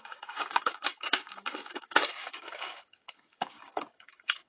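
Stiff clear plastic blister packaging crinkling and crackling as it is pulled away from a cardboard backing card. After about three seconds it thins to a few scattered clicks as the plastic tray holding the die-cast car is handled.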